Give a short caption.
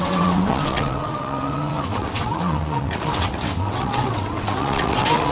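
Mitsubishi Lancer Evolution X rally car's turbocharged four-cylinder engine heard from inside the cabin at full stage pace.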